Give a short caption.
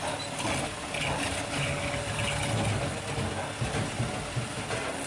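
Peterbilt 520 garbage truck running at low speed, its engine steady.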